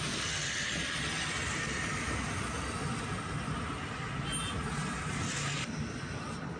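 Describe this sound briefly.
Steady road and engine noise heard from inside a moving car's cabin at highway speed.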